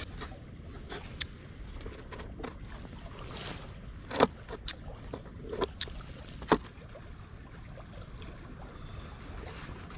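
A few sharp clicks and taps as small scissors and bait are handled on a polystyrene box, the loudest about four and six and a half seconds in. Under them is a steady low rumble of wind and sea.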